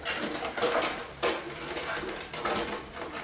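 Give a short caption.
Hands working the lid off a metal Pokémon card tin and handling the tin and the booster packs inside.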